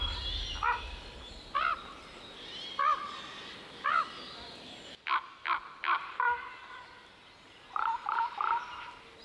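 Birds calling: short, harsh calls at irregular intervals, some in quick runs of two to four, over a faint outdoor background.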